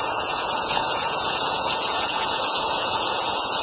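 Steady hiss with a static-like rush from a homemade argon plasma ion drive running, its high-voltage arc discharge spinning inside the copper tube.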